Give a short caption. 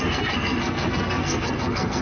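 Domestic cat purring close up: a steady, rapid low pulsing, with a few brief rustles as it kneads the fabric with its paws.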